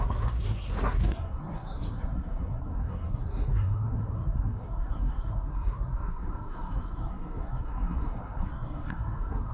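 Small birds chirping faintly now and then, a few short high calls scattered over several seconds, over a steady low outdoor rumble.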